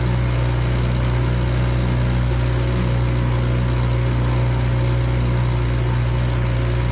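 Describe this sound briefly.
Boat engine running steadily under way, a constant low drone that holds the same pitch throughout.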